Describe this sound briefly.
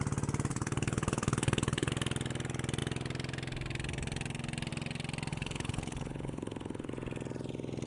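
Single-cylinder Kubota RT140 diesel engine of a home-built plough tractor running under load while it churns through wet paddy mud with a disc plough.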